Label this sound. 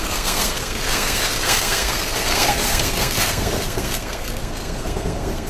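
running water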